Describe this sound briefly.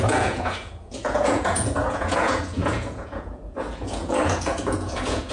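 A pine cone skittering, rattling and knocking across wooden deck boards as kittens bat it about, mixed with the scrabble of their paws on the boards.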